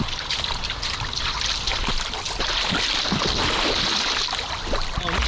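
Water splashing and sloshing right at the microphone as a golden retriever puppy with a camera on its back goes into a pond and paddles, an irregular run of splashes.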